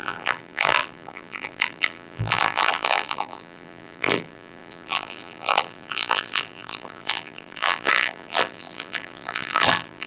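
Plastic snap-fit clips of a cordless window vacuum's moulded housing clicking and cracking as the casing halves are prised apart by hand. The sharp clicks are irregular, and one loud snap comes near the end.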